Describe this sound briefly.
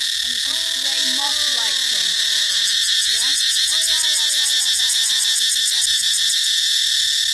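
A cicada singing close by.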